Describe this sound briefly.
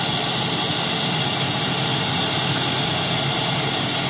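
CNC router spindle running steadily while cutting PVC foam board, a constant machine noise with several steady high tones over it.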